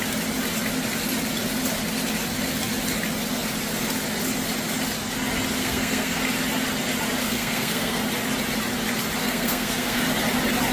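A steady low mechanical hum under a constant hiss, unchanging throughout and cutting off abruptly just before the end.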